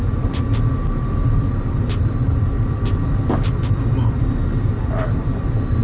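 Steady low rumble with a faint steady hum above it and scattered light clicks.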